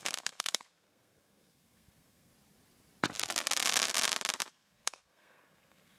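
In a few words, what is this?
firework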